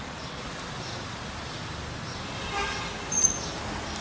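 Steady street-traffic rumble with a short car-horn toot about three seconds in, followed right after by a brief high squeak.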